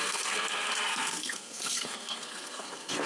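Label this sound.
water tap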